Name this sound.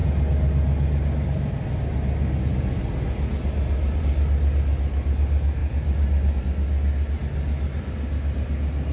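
diesel locomotive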